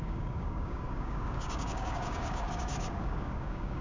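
Car driving at speed on a sealed highway: a steady rumble of tyres and engine. About halfway through, a second or so of fast, even ticking hiss rides over it.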